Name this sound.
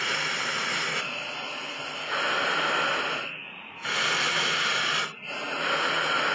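puppy breathing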